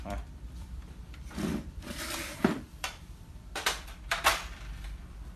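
Plastic clicks and knocks from an HP LaserJet 5200 laser printer being handled as its paper tray is pulled out, with a short sliding scrape about two seconds in followed by several sharp clicks.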